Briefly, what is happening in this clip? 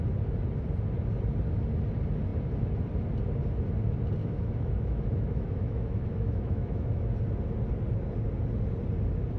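Steady low road rumble of a car driving at about 70 to 80 km/h, heard from inside the cabin, with a faint steady hum running through it.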